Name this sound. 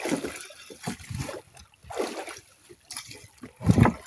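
water lapping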